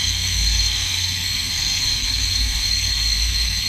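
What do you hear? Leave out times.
SEPECAT Jaguar's Adour turbofan engine running steadily in a ground run: a high turbine whine over a low rumble.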